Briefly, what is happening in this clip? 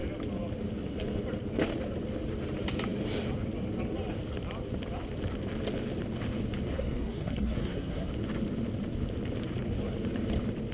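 A mountain bike rolling fast over a leaf-covered forest trail, heard from the bike itself: a steady rumble of tyres and rattling frame.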